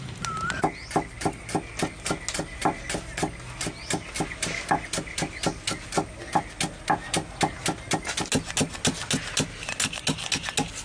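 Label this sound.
cleaver chopping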